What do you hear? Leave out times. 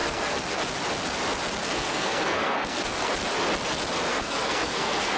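Heavy, continuous small-arms gunfire: many overlapping shots in a dense, unbroken rattle with no pause.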